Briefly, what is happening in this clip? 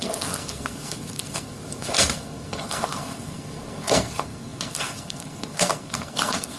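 Hands kneading, folding and stretching a thick, glittery gray slime: irregular sticky pops and crackles as it is squeezed and pulled apart, with short quiet pauses between handlings.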